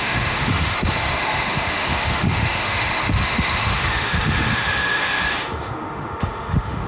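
A small motor whines steadily at a high pitch, with scattered light knocks, and cuts off abruptly about five and a half seconds in; a few faint knocks follow.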